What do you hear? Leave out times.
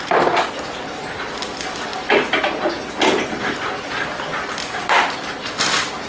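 Scattered clinks and knocks of a car jack and a corded impact wrench being handled.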